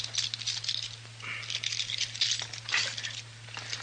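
Handcuffs being unlocked and taken off: scattered metallic clicks and rattles, with two sharper clicks near the end. A steady low hum from the old recording runs underneath.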